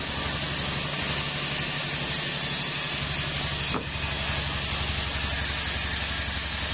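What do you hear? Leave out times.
Sawmill band saw and its drive engine running steadily while a log is fed through the blade and sawn lengthwise: a constant low hum under the sawing noise.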